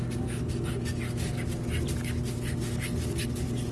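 Wooden blank being screwed by hand onto a wooden jig: a run of small, quick scratchy rasps of wood turning on the screw, over a steady low hum.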